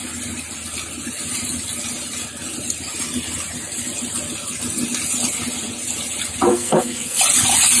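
Green beans sizzling softly in a frying pan as spices are tipped in. Near the end a spatula knocks twice and the beans rustle and scrape as they are stirred.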